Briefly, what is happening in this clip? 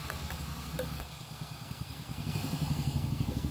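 An engine running at idle.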